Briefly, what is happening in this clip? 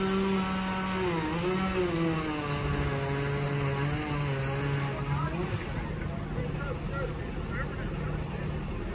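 Street traffic: motor vehicle engines passing close by, their pitch rising and falling as they speed up and slow down.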